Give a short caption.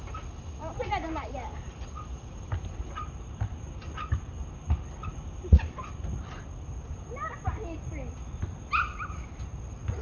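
Crickets chirping in a steady, high-pitched chorus, with a few short snatches of voices over it.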